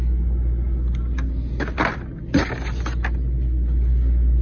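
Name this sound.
packaging handling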